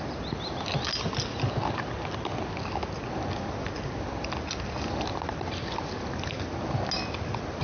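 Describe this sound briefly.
A small dog crunching dry kibble from a metal bowl: faint, irregular crunches and clicks of pellets.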